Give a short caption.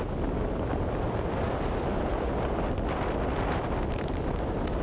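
Skydiving freefall wind rushing loudly over a jumper-worn camera's microphone, a steady roar of wind noise.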